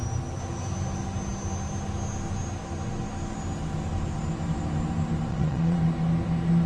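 Citation business jet's turbofan engine spooling up during its start just after light-off: a thin high whine slowly rising in pitch over a steady low rumble, with a lower tone climbing and growing stronger in the second half as the engine accelerates toward idle.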